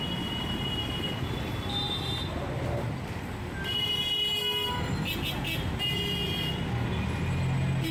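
Busy city street traffic: vehicle engines running with repeated horn honks, a longer blast about three and a half seconds in followed by a quick run of short toots, over the chatter of passers-by.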